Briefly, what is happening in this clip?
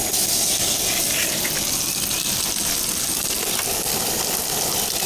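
Shredded hash browns frying in a pan on an MSR WhisperLite camp stove: a steady sizzle with many small pops and crackles.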